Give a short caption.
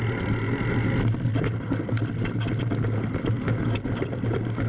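Wind rushing over an action camera's microphone while a mountain bike rides downhill, with many small knocks and rattles from the bike jolting over a rocky dirt trail.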